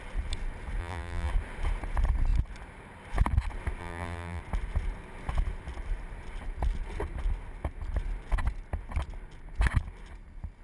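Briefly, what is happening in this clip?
Mountain bike descending a dirt and gravel trail: tyres rumbling over the ground, the bike rattling and knocking over bumps, with wind rushing on the microphone.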